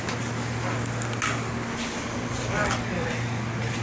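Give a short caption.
Steady hum of a train carriage's ventilation and electrics.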